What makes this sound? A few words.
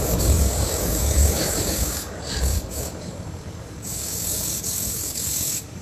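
spray can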